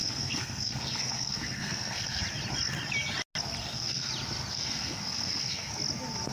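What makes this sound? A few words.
footsteps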